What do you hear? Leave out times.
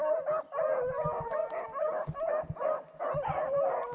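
A pack of beagles baying without a break, many voices overlapping. This is the full cry of hounds running a rabbit's track.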